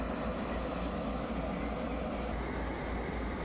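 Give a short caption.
Tractor-powered paddy thresher running steadily as rice sheaves are fed into its drum, over the tractor's engine.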